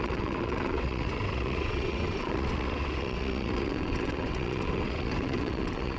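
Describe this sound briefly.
Skil 9206 corded reciprocating saw fitted with a Milwaukee nail-embedded wood-cutting blade, sawing through a pallet to break it down.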